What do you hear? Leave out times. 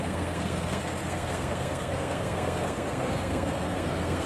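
Kubota DC105X rice combine harvester running under load in soft, sticky mud: a steady engine drone mixed with the clatter of its cutting and threshing machinery.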